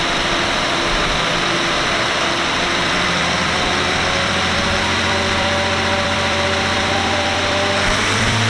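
Air-cooled Deutz V12 diesel with four turbochargers running loudly and steadily on a chassis dyno. Its note steps up slightly in pitch about eight seconds in as the engine speed rises.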